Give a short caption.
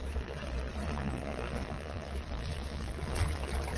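Wind rushing and buffeting over a helmet-mounted microphone on a moving motorcycle: a steady, uneven rumble and hiss with no clear engine note.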